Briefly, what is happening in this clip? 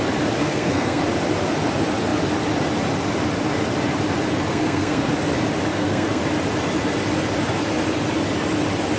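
1998 OMET Multifilm 520 FP flexo printing press running: a steady, even rush of air and machine hum with a faint high whine.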